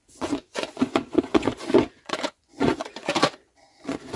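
Toy-car blister packs, plastic bubbles on card backing, being handled and shuffled in a cardboard box: an irregular run of rustles, scrapes and light knocks with two short pauses.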